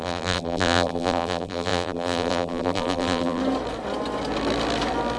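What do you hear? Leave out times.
Honda CRX rally car's engine heard from inside the cabin at full stage pace, its pitch climbing and dropping again and again with throttle and gear changes, over steady road noise.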